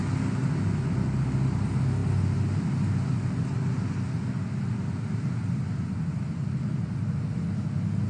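Steady low rumble of road traffic, the continuous hum of many cars on a city freeway.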